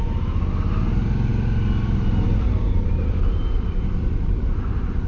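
Motorcycle engine running as the bike rides along, a steady low rumble.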